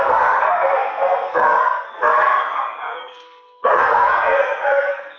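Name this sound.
dog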